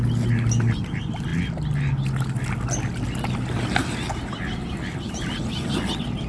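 Mute swans and their cygnets feeding at close range on the water. Two low, drawn-out calls come in the first few seconds, over small splashes and clicks of bills dabbling at the surface.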